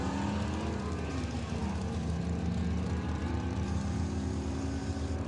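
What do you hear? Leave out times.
Drag race cars' engines accelerating hard down the strip, the pitch climbing and dropping back at gear changes before climbing again.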